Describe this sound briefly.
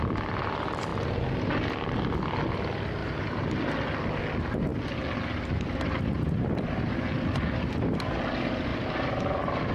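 Piston engines of World War I replica aircraft droning as they fly overhead.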